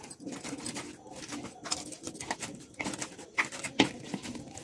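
Soft, oiled bhatura dough of flour and curd squishing and slapping as it is kneaded by hand in a glass bowl, in faint irregular strokes with a sharper slap about four seconds in.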